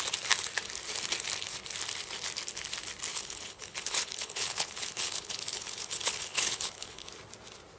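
Thin clear plastic bag crinkling and rustling in the hands as a pair of earphones is worked out of it, a dense crackle that dies down near the end.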